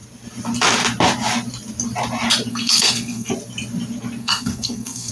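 Close-up eating sounds: chewing and mouth smacks, with a few short crisp clicks as a soft chocolate cookie is pulled apart and set down in a cardboard box. A faint low hum runs underneath.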